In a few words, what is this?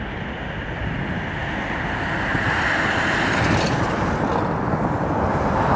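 traffic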